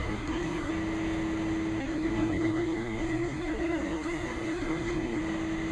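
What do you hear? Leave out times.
Crane engine running steadily with a constant whine while the crane hoists a heavy load.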